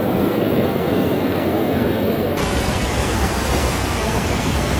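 Surf washing in over the shallows: a steady rushing noise, which turns fuller and deeper about two and a half seconds in.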